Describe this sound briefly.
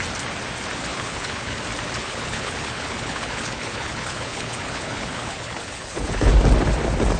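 Torrential rain pouring steadily onto a street.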